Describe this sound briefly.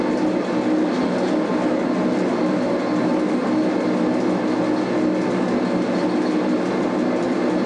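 Electric cogwheel (rack) train running at a steady speed, heard from inside the driver's cab: a continuous drone of motors and running gear with steady low hum tones and no breaks.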